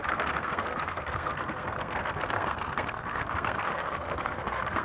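Steady rushing noise of a sightseeing cruise boat under way on a lake: engine rumble, water and wind mixed together.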